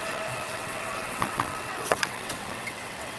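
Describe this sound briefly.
Intamin mine train roller coaster rolling along its steel track, with a steady whine from the wheels and a few sharp clicks.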